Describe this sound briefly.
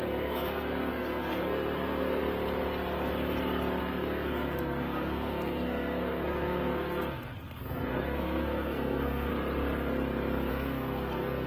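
Vehicle engine running steadily as it travels along a rough dirt track.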